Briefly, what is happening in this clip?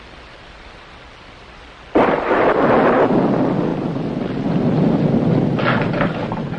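Thunder and rain from a 1940s film soundtrack. Four sudden thunderclaps.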